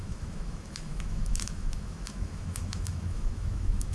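Wood campfire crackling, with sharp single pops scattered about every half second to second, over a low steady rumble.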